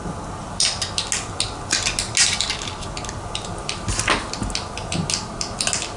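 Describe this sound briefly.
Scattered small metallic clicks, taps and clatters of jewelry pliers, steel jump rings and split key rings being handled while jump rings are twisted open and closed to hang acrylic keychains.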